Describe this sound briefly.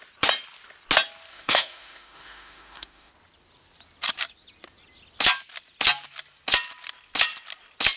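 Ruger Single Six .22 revolver firing five quick shots.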